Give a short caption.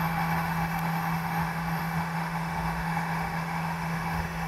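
Bench stepper motors driven by a CNC controller during a homing move, giving a steady hum with an even whirring hiss.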